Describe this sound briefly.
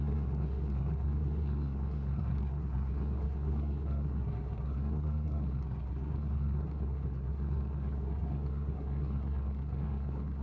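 First-generation Chevy S-10 drag truck's engine idling steadily at a low, even pitch, with no revving.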